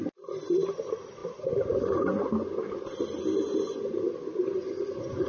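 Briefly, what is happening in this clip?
Scuba diver breathing through a regulator underwater.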